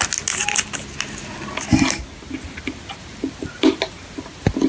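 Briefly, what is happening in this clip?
Hands handling a small plastic toy figure and its wrapper.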